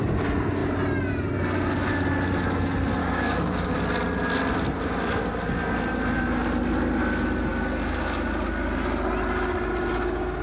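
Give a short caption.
Twin Pratt & Whitney R-1830-92 fourteen-cylinder radial engines and propellers of a Consolidated PBY-5A Catalina in flight, a steady drone whose pitch falls slightly as the aircraft passes and turns away.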